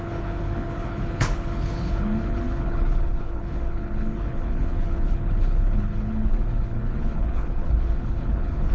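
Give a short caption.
Electric VDL Citea city bus driving, heard from inside.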